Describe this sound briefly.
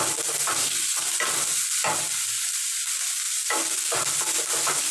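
Chopped onions, garlic and dried red chillies sizzling in oil in a nonstick frying pan, stirred with a wooden spatula that scrapes and taps against the pan.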